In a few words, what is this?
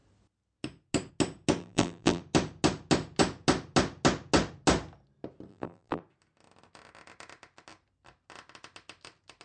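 hammer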